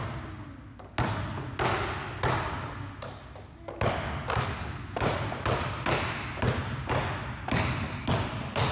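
Basketball being dribbled on a hard indoor court floor, bouncing about twice a second and a little faster from about three and a half seconds in; each bounce echoes in the large gym.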